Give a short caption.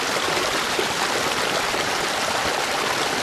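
Shallow mountain creek running steadily over stones and gravel.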